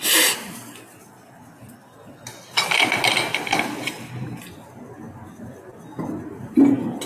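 A water bottle being handled and drunk from: short bouts of rustling and light clinking, the busiest a little under a second and a half long about three seconds in, with quiet between.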